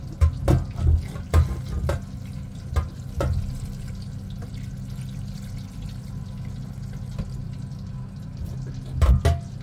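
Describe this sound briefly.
Tap water running onto dried libas leaves in a wire-mesh strainer in a stainless-steel sink, rinsing off dust and sand, over a steady low hum.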